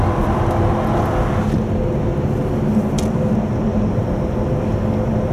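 Steady road and engine noise heard inside a Honda Odyssey's cabin as it cruises through a road tunnel.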